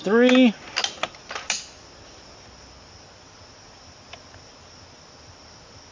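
A brief voice at the start, then four sharp metallic clicks within about a second as the Benjamin Bulldog M257 air rifle is cocked and the next slug chambered. After that, several seconds of quiet with a faint steady insect drone.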